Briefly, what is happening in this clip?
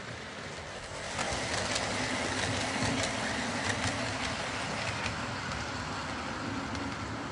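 OO gauge model trains running on the layout track.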